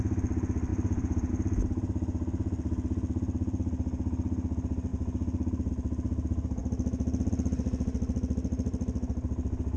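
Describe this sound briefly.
Single-cylinder four-stroke dual-sport motorcycle engine running under way.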